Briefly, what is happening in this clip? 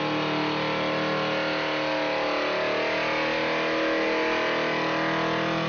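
Ford pickup's engine held at full throttle while dragging a weight-transfer pulling sled down the track. Its pitch wavers up and down slightly as the load builds.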